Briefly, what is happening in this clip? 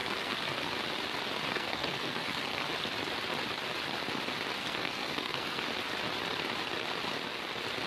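Heavy rain falling steadily, a dense even hiss of rain on the ground and foliage.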